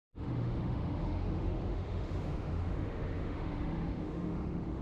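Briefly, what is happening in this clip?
Road traffic and wind rush heard from a moving bicycle: a steady, loud roar, heaviest in the low end.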